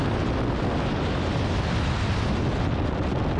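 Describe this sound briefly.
Freefall wind rushing hard over the camera's microphone, a loud steady roar with brief brighter hissy gusts a few times.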